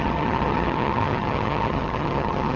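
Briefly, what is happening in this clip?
Steady road and engine noise inside a car cabin at highway speed in a tunnel: a continuous drone of tyres and engine, with a faint whine held at one pitch.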